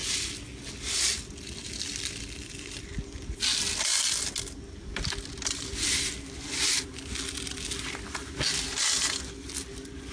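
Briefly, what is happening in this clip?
Intermittent rustling and brushing as the blue plastic water-pipe bird trap and the leaves around it are handled and grain is spread on it.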